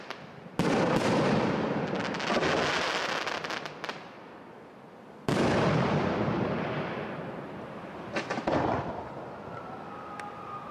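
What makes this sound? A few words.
fireworks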